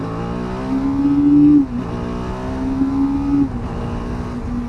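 TVS Apache RR 310's single-cylinder engine accelerating hard through the gears, its pitch climbing in each gear and dropping at upshifts about one and a half and three and a half seconds in, then holding steadier near the end.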